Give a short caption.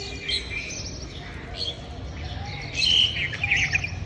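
Small birds chirping.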